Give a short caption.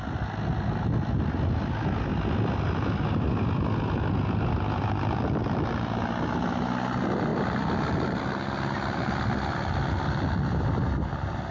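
Mahindra Arjun Novo tractor's diesel engine running steadily while pulling a harrow.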